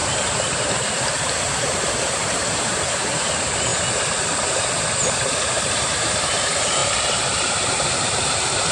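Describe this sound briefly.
Water pouring steadily down a small earthen bank into a pond, a constant rushing and splashing where the inflow churns the surface.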